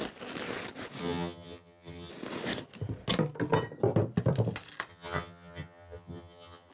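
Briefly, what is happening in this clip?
Old attic insulation being pulled and pushed aside, crinkling and tearing, with a few hard knocks on the wooden floorboards.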